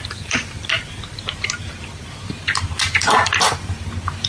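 A piglet slurping milk from a stainless-steel bowl: a run of short wet smacks and sucking clicks, busiest a little past halfway.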